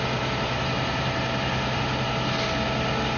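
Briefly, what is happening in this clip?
Heavy diesel engine of a Goldhofer modular heavy-haul trailer rig running steadily with a constant hum.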